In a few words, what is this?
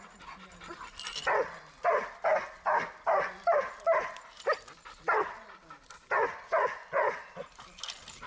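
dog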